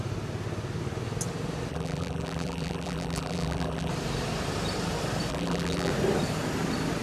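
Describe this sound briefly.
Steady low drone of a motor vehicle's engine running.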